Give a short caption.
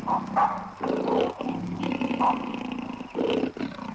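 Wild African animals calling, from a vintage field-recording record.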